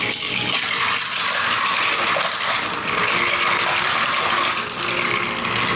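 Bar spoon stirring a cocktail over ice in a tall glass: ice cubes and spoon clinking rapidly against the glass.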